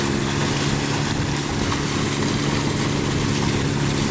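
Wooden river passenger boat's engine running at a steady cruising speed as the boat pushes upstream, a constant droning hum, with a steady hiss of water and wind beneath it.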